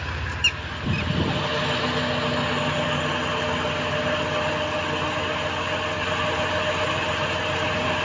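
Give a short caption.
Tractor-driven Jangir paddy thresher running steadily, a constant mechanical hum and rattle from the machine and the tractor engine.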